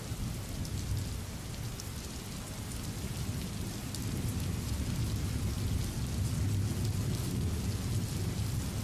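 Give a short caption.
Steady rain falling, with rolling thunder rumbling low underneath.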